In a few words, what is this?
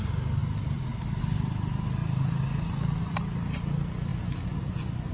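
engine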